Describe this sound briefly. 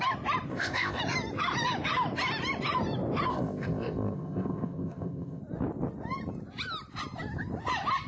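A litter of puppies yipping and whimpering, many short high-pitched cries overlapping.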